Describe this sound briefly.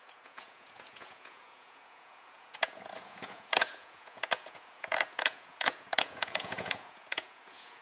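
Small plastic parts of a Canon Vixia HG20 camcorder's opened LCD panel being handled and worked apart by hand: scattered sharp clicks, taps and light scrapes.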